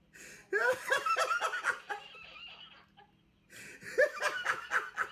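Laughter in two bouts, one starting about a second in and another near the end, each a quick run of high-pitched ha-ha pulses.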